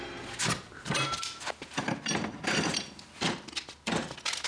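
Angle-grinder discs and tools being handled at a pegboard tool wall: a quick, irregular run of knocks and clinks.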